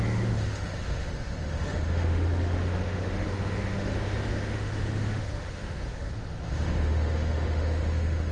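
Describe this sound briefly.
Cab interior of a 352 Peterbilt cabover semi under way: its diesel engine drones loudly, with road noise.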